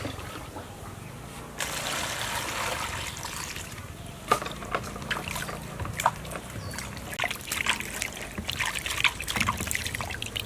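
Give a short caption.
Water splashing and trickling in a plastic basin as guavas are scrubbed and rinsed by hand, coming in several separate bursts with small knocks and drips between them.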